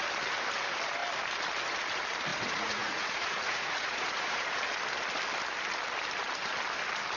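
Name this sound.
audience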